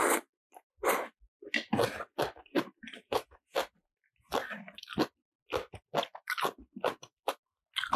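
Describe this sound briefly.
Close-up eating sounds: wet chewing and crunching of spicy cabbage and green onion kimchi with black bean ramen noodles, a run of short sharp clicks.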